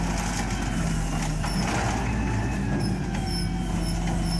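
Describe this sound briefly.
Peterbilt 320 garbage truck with an Amrep Octo automated side-loader arm at work: engine running.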